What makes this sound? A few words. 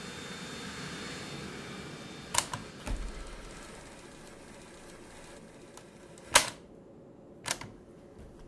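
noise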